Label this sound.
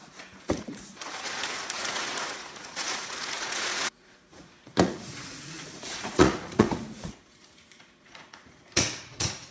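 tarp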